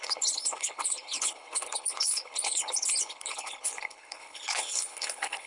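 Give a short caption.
Kitchen prep sounds: a knife cutting on a wooden cutting board, an egg being cracked over a glass bowl, and scattered clinks and knocks of utensils.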